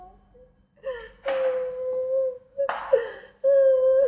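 A person crying loudly: long drawn-out wails broken by gasping, sobbing breaths.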